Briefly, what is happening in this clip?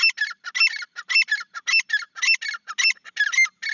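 Grey francolin calling.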